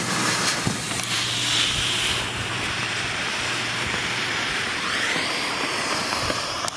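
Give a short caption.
Supreme Fireworks green smoke grenade hissing steadily as it pours out smoke.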